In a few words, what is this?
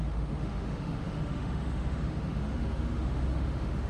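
background rumble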